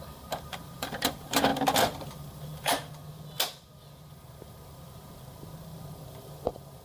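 Hard plastic clicks and rattles from a toner cartridge and the cartridge drawer of an HP Color LaserJet CP1025 being handled: a quick flurry, then two sharp clacks about a second apart, and one more click near the end.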